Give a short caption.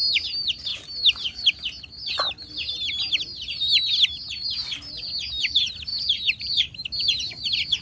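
A flock of young chickens peeping without a break: rapid, high-pitched chirps that each drop in pitch. A few short knocks come in among them.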